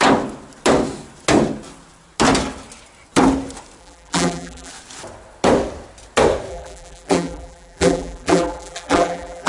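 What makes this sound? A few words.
axe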